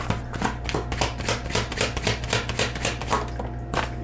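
A deck of oracle cards being shuffled by hand: a steady run of crisp card slaps, about four a second, stopping shortly before a card is drawn.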